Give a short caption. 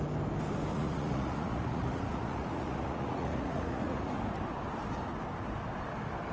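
Road traffic passing through an intersection: car and bus engines and tyre noise.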